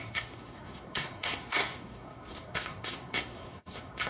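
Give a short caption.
A deck of cards being shuffled by hand: a string of irregular sharp clicks and snaps, a few of them louder than the rest.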